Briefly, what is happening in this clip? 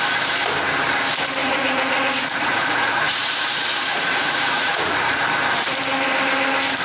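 Paper tube recutter running and cutting paper tubes.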